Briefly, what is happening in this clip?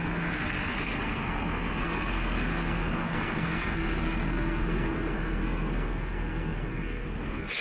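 Road traffic: a vehicle passes.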